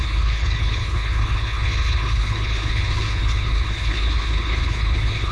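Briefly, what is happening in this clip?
Concrete paving machine's engine running steadily: a constant low rumble with a steady higher hum above it.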